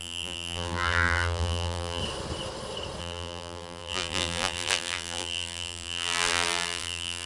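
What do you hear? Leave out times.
Cricket chirping with a steady high trill throughout. Over it come scattered clicks and scraping from a stone slab and hand stone crushing seeds.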